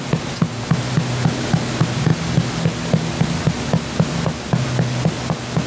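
An open hand patting an infant's back through its clothes to bring up a burp: firm, even pats at about four a second that keep going throughout.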